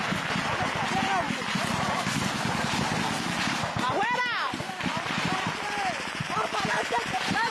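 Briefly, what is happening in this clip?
Rifle gunfire crackling in rapid bursts, with men shouting over it.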